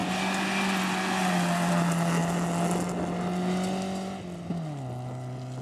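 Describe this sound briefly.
Volvo rally car's engine at full throttle on a gravel stage, with tyres spraying gravel. The engine note climbs in pitch, holds at high revs where it is loudest.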